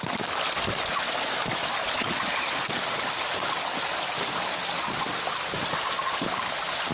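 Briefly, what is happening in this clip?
Shallow mountain stream trickling over stones, a steady rush of water, with scattered crunches and clicks of footsteps on loose rock.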